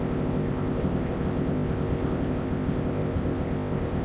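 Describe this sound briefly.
Steady low rumble of a paint spray booth's air system, with the hiss of a compressed-air spray gun spraying a car bumper.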